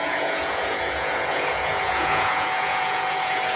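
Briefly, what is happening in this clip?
Aquarium shop hum: air pumps and filters running steadily, several steady tones over a low watery hiss.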